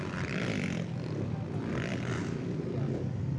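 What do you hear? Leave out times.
Motocross dirt bike engines running on the track: a steady low drone.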